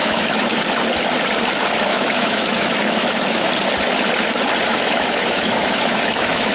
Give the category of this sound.
Sound effects > Natural elements and explosions